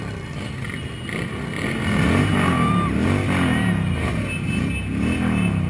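Motorcycle engines running at low speed, revved several times in a row from about one and a half seconds in, each rev rising and falling in pitch.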